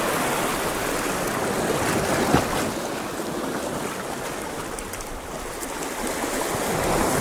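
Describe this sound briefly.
Sea waves breaking and washing against rocks.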